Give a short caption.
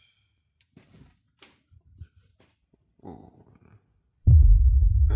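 A few faint breaths and small rustles.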